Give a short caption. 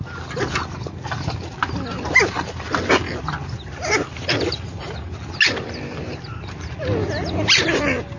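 Several dogs eating wet food together from one shared basin, with chewing and lapping sounds. About half a dozen short, sharp sounds are spread through it.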